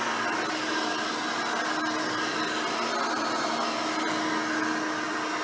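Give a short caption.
Hoover Elite 600 upright vacuum, a 6-amp motor with a nine-blade fan and a brush roll, running steadily while it is pushed back and forth over carpet. A constant motor hum and whine over air rush.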